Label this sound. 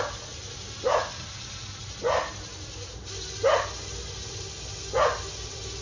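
dog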